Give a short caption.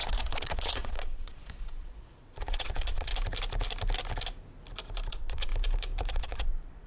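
Typing on a Happy Hacking Keyboard Professional 2 with 45 g Topre electrostatic capacitive switches.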